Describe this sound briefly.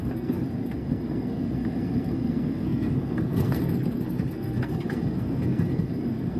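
Mini excavator's diesel engine running steadily, heard from inside the cab, as the bucket digs soil and stones.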